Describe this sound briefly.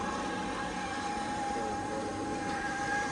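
Steady background noise of an exhibition hall, with a constant high-pitched whine that holds one pitch throughout.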